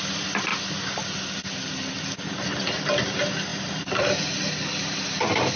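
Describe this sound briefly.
Onions frying and sizzling steadily in an aluminium saucepan on a gas hob.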